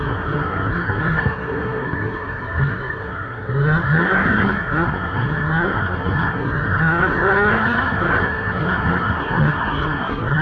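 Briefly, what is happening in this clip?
Lynx 700 snowmobile engine running as it rides along a snow trail, its pitch climbing and dropping with the throttle in about four surges, over a steady rushing noise.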